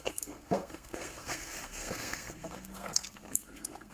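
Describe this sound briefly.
Close-miked eating: a person biting into and chewing soft pancakes filled with greens and egg, with irregular small crunches and mouth sounds.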